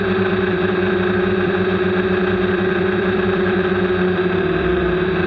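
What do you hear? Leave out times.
Quadcopter's motors and propellers running steadily in flight, heard up close from a camera mounted on the craft.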